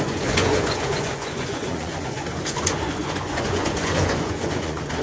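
A flock of domestic pigeons cooing softly, with a few faint scattered clicks as the birds peck at feed on the floor.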